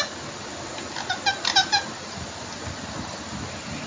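Indian ringneck parrot giving a quick run of about five short, high squeaks between one and two seconds in, with a brief one at the very start.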